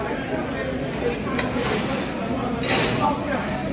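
Busy restaurant hubbub of many voices, with a few sharp knocks from the cooking area. The loudest knocks come about two and three seconds in.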